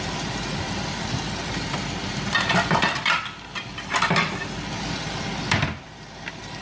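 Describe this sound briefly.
Sausage patty sizzling on the hot plates of a mini waffle maker, a steady hiss.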